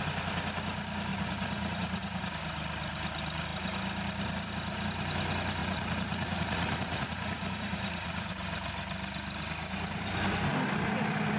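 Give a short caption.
Sonalika DI-50 RX tractor's diesel engine working hard as it climbs out of the mud onto a bank.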